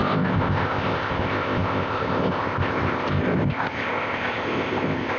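Tractor engine running steadily under load while its tractor-mounted reaper binder cuts standing wheat, the engine and the cutter's mechanism running together as one continuous noise.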